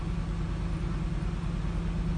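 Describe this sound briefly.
1955 Chevrolet pickup's engine idling steadily, warming up after a cold start.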